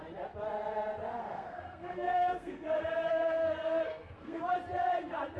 Kirkos, Addis Ababa, Éthiopie - Songs for wedding at the Ghion Hotel
Une dizaine d'hommes, une dizaine de femmes entonnent plusieurs chansons pour célébrer le mariage d'un couple qui se déroule. Beaucoup de caméras et d'appareils photos captent cet évènement, ainsi que les autres mariages autour. Il fait très beau. Un grand Soleil illumine la scène.